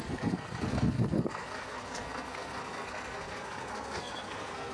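Low rumble of a vehicle engine idling. About one and a half seconds in it cuts abruptly to a steady hiss of outdoor noise, with a faint high chirp near the end.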